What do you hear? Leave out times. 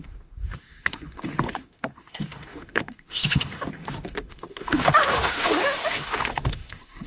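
Water slapping and sloshing against a jet ski's hull.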